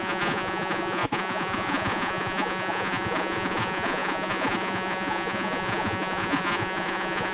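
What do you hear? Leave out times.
Combine harvester running steadily at work while harvesting grain: a loud engine and threshing machinery.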